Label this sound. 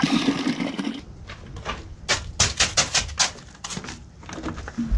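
water pump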